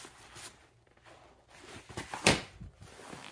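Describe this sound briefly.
Padded nylon hockey pants being handled and turned over by hand: fabric rustling, with several short, louder swishes.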